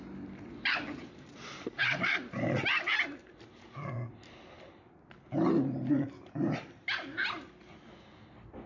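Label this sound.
dog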